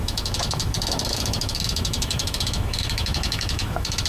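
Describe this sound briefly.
Small ratchet handle with a hex bit clicking in rapid runs as the pinch bolts of a Shimano Alfine left crank arm are tightened.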